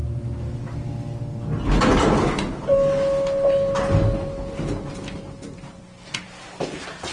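Otis hydraulic elevator car running with a steady low hum that ends in a loud jolt about one and a half seconds in as the car stops at the floor. A single-tone arrival chime then rings, struck twice and fading, followed by the clicks of the doors opening.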